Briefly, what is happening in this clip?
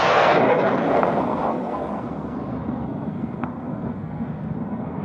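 BAC TSR-2's twin Bristol Siddeley Olympus afterburning turbojets at full take-off power as the aircraft lifts off and climbs away.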